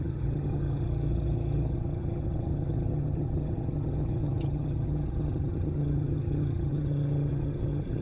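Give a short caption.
Quad bike engine running steadily as the ATV is ridden along a rough, wet dirt trail.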